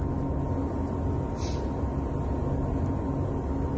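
Steady low machine hum with a faint high tone in it. A short scratchy sound comes about one and a half seconds in as a wire pin is worked into a plastic harness connector.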